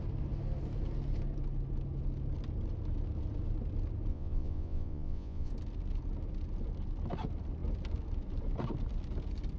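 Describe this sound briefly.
Motor vehicle on the move.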